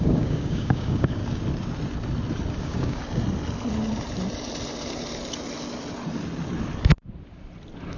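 Wind buffeting the camera microphone, a steady low rumble over choppy water, which drops off suddenly about three-quarters of the way through and goes on more quietly, with a few faint clicks.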